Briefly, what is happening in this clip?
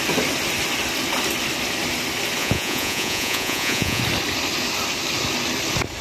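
Chicken pieces frying with a steady sizzle in a pan over a wood fire.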